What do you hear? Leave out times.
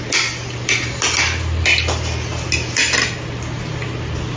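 A metal spoon and fork clinking and scraping against a plate while eating.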